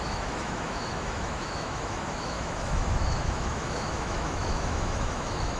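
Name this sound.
cricket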